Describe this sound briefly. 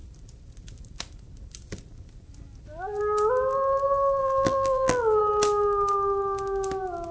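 A wolf howling.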